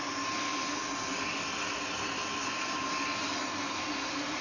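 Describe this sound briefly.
Metal-turning lathe running steadily, a long steel workpiece spinning in the chuck while it is finished by hand.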